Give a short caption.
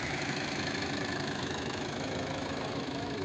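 Diesel engine of an Eicher Starline bus running as it drives slowly past and away.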